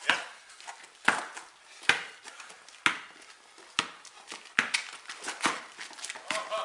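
Basketball being dribbled slowly on a paved driveway, a sharp bounce about once a second.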